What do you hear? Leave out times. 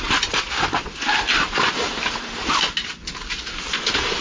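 Handling noise as a walleye is landed through a hole in the ice: irregular knocks, scrapes and crunching.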